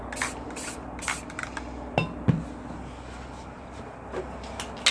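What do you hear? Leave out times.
Aerosol spray paint can hissing in short bursts, four of them.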